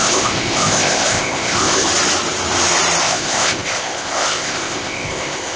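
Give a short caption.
Pressure washer running steadily, its jet of water hissing against styrofoam hydroponic boards, with a faint motor hum underneath.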